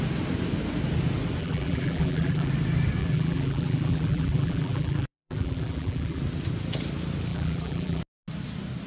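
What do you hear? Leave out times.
Steady outdoor background noise, a low rumble with hiss.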